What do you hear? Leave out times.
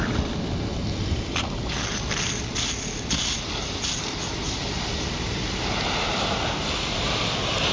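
Fire hose jet spraying water onto a burning lorry cab, a steady rushing hiss, with wind buffeting the microphone.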